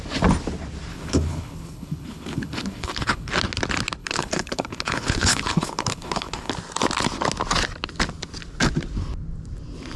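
Plastic soft-bait packaging crinkling and rustling, with many irregular small clicks and knocks, while a fresh soft-plastic stick bait is taken out and rigged.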